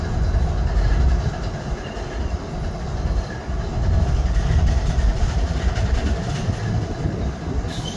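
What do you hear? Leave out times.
GE ES40DC diesel-electric locomotive idling steadily while standing, its GEVO-12 V12 diesel engine giving a low, continuous rumble.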